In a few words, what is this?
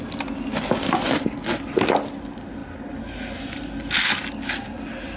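animal call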